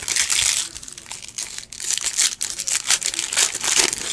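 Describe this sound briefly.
Football trading-card packs being ripped open.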